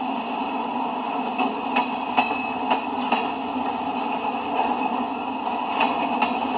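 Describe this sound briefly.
Freight train cars, open hoppers and autoracks, rolling past on steel wheels: a steady rolling noise broken by short, sharp wheel clicks at irregular intervals.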